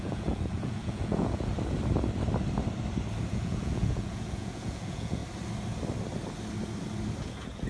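Small-block 383 stroker V8 in a lifted Toyota 4Runner running under load as the truck crawls down into a mud hole: a steady, rough low rumble, with wind buffeting the microphone.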